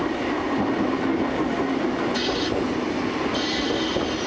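Vintage Kotoden electric railcar set (Deha 120 and Deha 500) running along the track, heard from inside the cab as steady running and rail noise. Two brief high-pitched sounds come about a second apart midway through.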